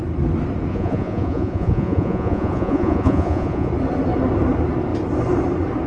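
Seoul Subway Line 5 train running, heard from inside the car: a steady rumble of wheels on track with a faint motor hum.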